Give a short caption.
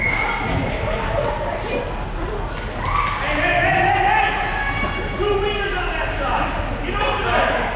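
Ice hockey game sounds echoing in an indoor rink: voices and calls from the stands and bench.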